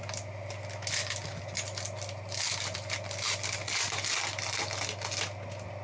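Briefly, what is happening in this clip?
Foil trading-card pack wrappers (Panini Optic Contenders basketball) being torn open and crinkled, with cards handled, in three spells of crackling.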